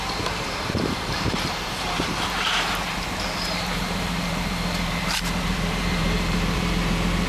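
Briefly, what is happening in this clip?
Lexus IS300's 3.0-litre straight-six idling through a Greddy Evo2 cat-back exhaust.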